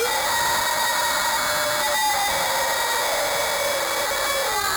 Sound effects > Other
Distorted Scream
Horror, Scream